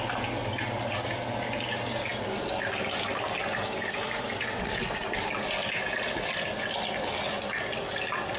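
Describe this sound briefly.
Hot oil crackling and sizzling as chicken wings flash-fry, with scattered irregular pops over a steady low hum.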